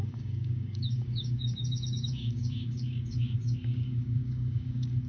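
A small songbird singing: starting about a second in, a quick run of high chirps, then a few separate down-slurred notes. A steady low hum runs underneath.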